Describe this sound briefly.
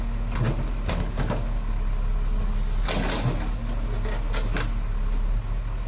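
JCB 3DX backhoe loader's diesel engine running steadily under load as the backhoe arm digs. Several clanks and scrapes of the bucket against rocks and soil come through it.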